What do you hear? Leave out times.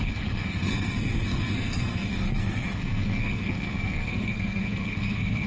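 Quad bike (ATV) engine running steadily at low trail speed on a rough dirt track, its note shifting a little with the throttle.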